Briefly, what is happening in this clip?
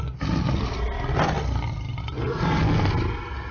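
Lion roaring.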